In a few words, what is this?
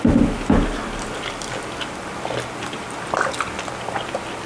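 pouring liquid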